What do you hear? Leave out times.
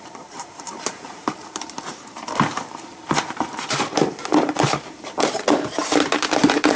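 Workbench handling sounds from a foam model airplane being assembled with hand tools: irregular clicks, taps and scraping.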